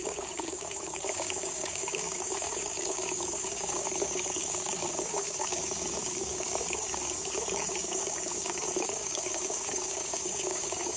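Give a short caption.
Spring water gushing up out of the ground and flowing steadily, a continuous rushing gurgle, with a constant high-pitched insect chorus over it.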